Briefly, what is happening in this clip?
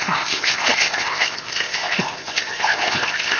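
Hands and feet splashing and squelching in shallow, muddy water.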